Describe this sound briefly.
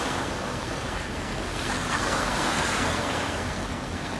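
Small lake waves washing onto a pebble beach.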